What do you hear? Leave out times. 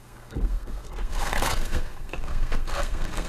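Topps baseball card box being opened and its foil-wrapped packs pulled out: cardboard and foil packaging crinkling and tearing in short, irregular bursts.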